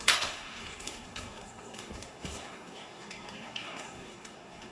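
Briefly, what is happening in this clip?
Two dogs, a Shar-Pei and a white short-haired dog, play-wrestling on a tile floor: a scatter of sharp clicks and scuffs from claws and jaws.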